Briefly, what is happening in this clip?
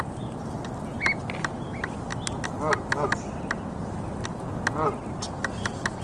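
Canada geese and their goslings grazing at close range. There are many short sharp clicks of beaks plucking grass and a few thin high peeps from the goslings.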